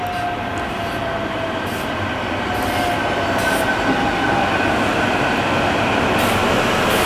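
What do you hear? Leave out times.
SEPTA Silverliner V electric commuter train pulling into the station, its running noise growing louder as it approaches and passes.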